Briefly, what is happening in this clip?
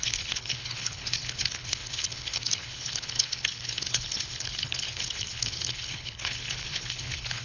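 Falling snow pattering: a dense, steady stream of fine, high ticks and crackle, over a faint steady low hum.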